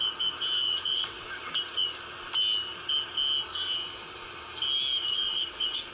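Magnum Omegaforce S45 radio receiving in upper sideband: a steady hiss with broken, high-pitched tones coming and going. A few sharp clicks sound near the end as a front-panel button is pressed.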